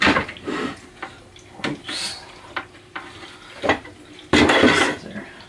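Handling noise from a sonar shuttle box as its front knobs are unscrewed: a few short knocks and clicks, then a longer scraping clatter about four and a half seconds in.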